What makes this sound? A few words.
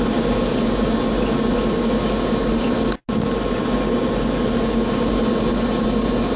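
background hum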